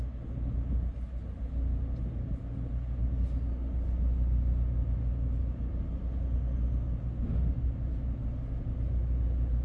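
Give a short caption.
Steady low hum of a ship's engine machinery running at constant pitch, with a few faint clicks over it.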